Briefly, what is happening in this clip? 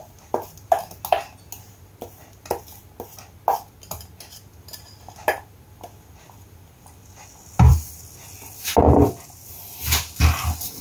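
A wooden spoon taps and scrapes against a glass bowl in scattered short clicks, emptying the blended potato mixture into a saucepan.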